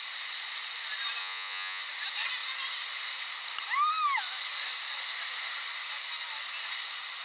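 Steady rush of whitewater rapids around the raft, with a short splash or knock about two seconds in. About three and a half seconds in, a rafter gives one short high-pitched squeal that rises and falls.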